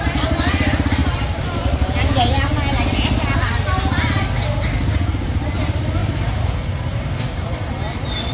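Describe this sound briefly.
Busy market ambience: people talking nearby over a steady low rumble of motorbike engines moving through the aisles.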